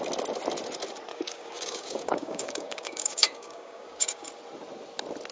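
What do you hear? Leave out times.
Scattered metallic clicks, clinks and rattles from pumping a floor jack and setting a jack stand under a pickup truck.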